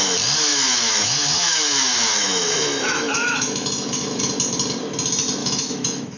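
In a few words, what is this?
chainsaw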